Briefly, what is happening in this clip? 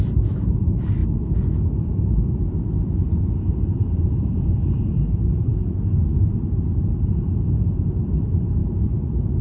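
Steady low rumble of a car's engine and tyres on the road, heard from inside the moving car.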